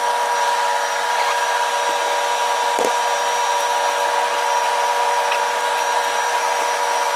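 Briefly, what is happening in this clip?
A steady mechanical hum with a constant whine in it, from a running motor-driven machine.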